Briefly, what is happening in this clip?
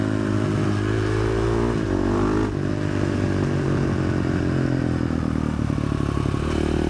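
KTM 500 EXC single-cylinder four-stroke engine, running through an FMF exhaust with the dB killer removed, revved hard under way. Its pitch climbs and drops again and again as the rider accelerates, shifts and slows for bends.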